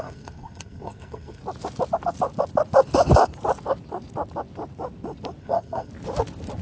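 Rabbit calling in a quick run of short squeaks, about five a second, loudest a little past the middle.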